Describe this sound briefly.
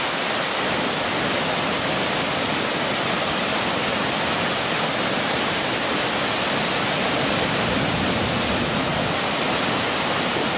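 Floodwater pouring over a dam's spillway and churning in the channel below: a loud, steady rush of water that never lets up. The dam is overwhelmed by a river in full flood.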